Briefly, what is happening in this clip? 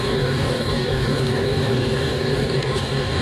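Steady wind and road noise from a bicycle rolling at about 24 km/h, heard through a bike-mounted camera's microphone.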